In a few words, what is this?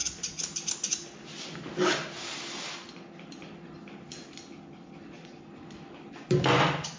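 scissors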